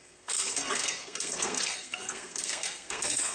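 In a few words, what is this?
chain hoist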